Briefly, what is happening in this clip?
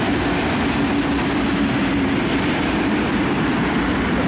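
Freight train's autorack cars rolling past: a steady, even noise of steel wheels on the rails.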